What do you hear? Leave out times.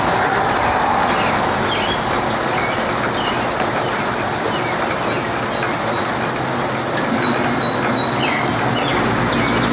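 Soft, light rain falling steadily on leafy trees, with short bird chirps now and then.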